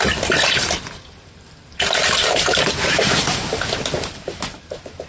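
Close handling noise from hands working fishing line and tackle: rustling with small clicks, in two stretches about a second apart.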